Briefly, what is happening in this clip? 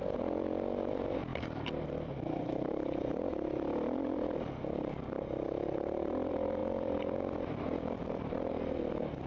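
Enduro dirt bike engine heard from a helmet camera, revving up and down as the bike is ridden over a rough dirt trail, easing off briefly late on. Scattered knocks and rattles come from the bike over the rough ground.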